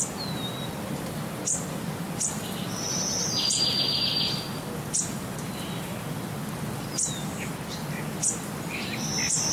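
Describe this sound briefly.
Birdsong.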